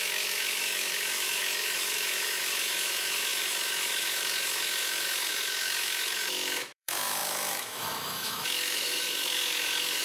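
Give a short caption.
Graphite 58G018 18 V cordless impact wrench running continuously under load, its hammering mechanism driving long construction screws into a timber beam.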